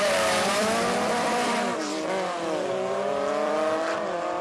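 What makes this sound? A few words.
race car engine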